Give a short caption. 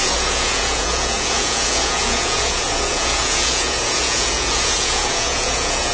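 Hand-held hair dryer running steadily while short hair is blow-dried over a round brush: a constant rushing hiss with a strong high edge.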